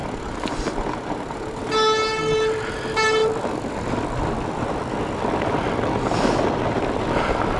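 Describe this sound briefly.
Continuous rumble and rushing noise of a fat bike riding over a frozen, rutted trail, with wind on the microphone.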